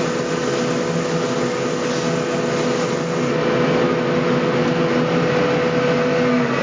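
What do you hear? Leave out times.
Sandpaper hissing against a walnut rolling pin spinning on a wood lathe run in reverse, over the steady hum of the lathe and dust collector; the hiss stops and starts as the paper is lifted and pressed on again.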